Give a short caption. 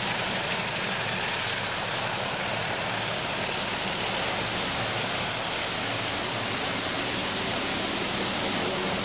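Two GM G22UB diesel-electric locomotives with EMD two-stroke diesel engines, running under power as they approach and pass close by with a train of wagons.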